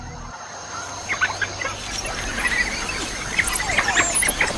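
Many quick, high-pitched animal chirps and squeaks, starting about a second in and growing busier toward the end.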